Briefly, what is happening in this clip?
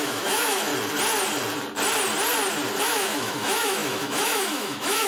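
Einhell TC-ID 720/1 E 720-watt impact drill boring into concrete with the largest bit of its kit.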